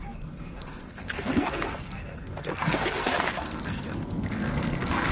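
Water sloshing and splashing unevenly as someone wades through a shallow river, getting louder toward the end.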